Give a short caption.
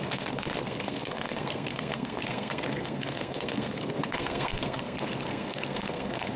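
Wood logs burning in a fireplace, crackling with many small irregular pops over a low steady hiss, a few pops sharper and louder than the rest.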